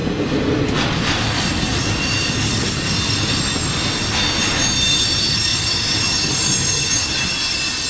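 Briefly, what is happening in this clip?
Freight cars loaded with highway trailers rolling past, their steel wheels rumbling steadily on the rail.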